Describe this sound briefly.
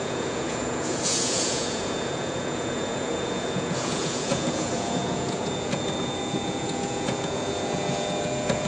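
SAVEMA feeder-conveyor belt and SVM 32I thermal transfer printer running as they feed and print cartons.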